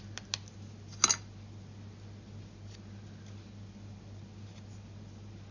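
A few light clicks and taps of a card strip and plastic spoon against a plastic tub while excess embossing powder is shaken off, the sharpest about a second in, then only faint ticks. A steady low electrical hum runs underneath.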